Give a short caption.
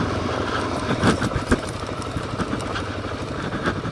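2013 Suzuki DRZ 400S single-cylinder four-stroke engine running steadily while riding a rocky dirt trail, with a number of short sharp knocks scattered throughout.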